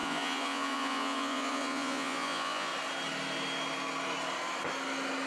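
Ecovacs Deebot T9+ robot vacuum running with a steady motor whine and suction hiss as it moves onto carpet, where it raises its suction power on detecting carpet. There is one short click about four and a half seconds in.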